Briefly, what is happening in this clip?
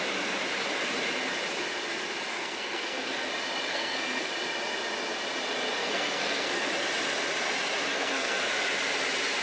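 An electric locomotive hauling a PKP Intercity passenger train past a platform.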